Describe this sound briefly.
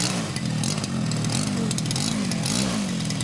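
Zenoah G-62 two-stroke gasoline engine of a large-scale RC Corsair model taxiing on grass.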